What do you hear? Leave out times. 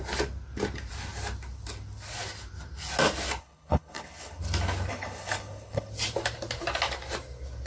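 Hard plastic Land Rover airbox being handled and its intake snorkel worked off: scattered plastic knocks and clicks.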